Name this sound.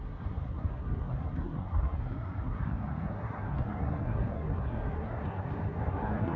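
jet airliner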